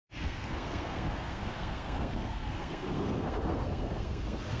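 Wind buffeting the microphone over the wash of sea waves on the shore, after a brief dropout just after the start.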